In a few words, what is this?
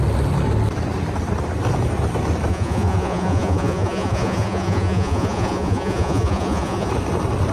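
wind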